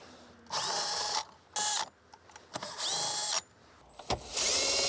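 Cordless drill/driver with a 10 mm socket spinning out the dashboard bolts that hold the radio, in four short runs; each run is a whine that rises as the motor spins up, the second very brief and the last the longest.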